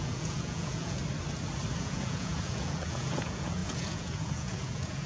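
Steady outdoor background rumble and hiss, with no distinct event standing out.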